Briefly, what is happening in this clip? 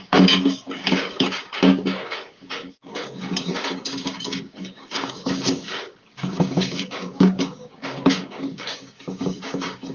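Workbench handling of a welding machine's sheet-steel casing: irregular clicks and knocks.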